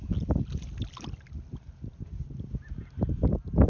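Irregular clanks and knocks of a heavy rusted chain being handled against a wooden dock, growing denser near the end.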